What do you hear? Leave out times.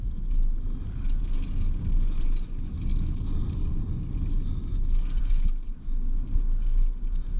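Mountain bike rolling fast down a dirt trail: wind buffeting the microphone over the rumble and rattle of tyres and frame on the rough ground, with a few sharp knocks from bumps.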